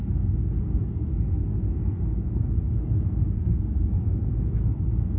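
Steady low rumble inside the cabin of a Boeing 737-800 on its landing approach: its CFM56 jet engines and rushing air, heard from a window seat over the wing.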